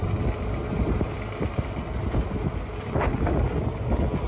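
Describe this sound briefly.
A John Deere 35G compact excavator's diesel engine running steadily under work as the machine pushes dirt back into a trench.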